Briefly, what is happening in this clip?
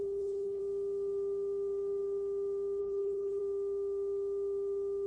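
Television test-pattern tone: a single steady tone with faint overtones over low hum and hiss.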